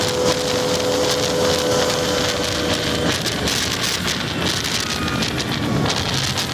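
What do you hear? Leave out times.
Snowmobile engine running under way.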